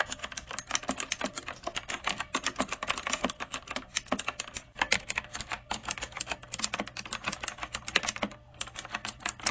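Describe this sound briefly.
Fast typing on a computer keyboard.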